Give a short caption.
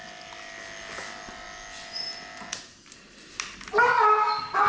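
A dog whining and barking in repeated short cries, in several groups with pauses between them.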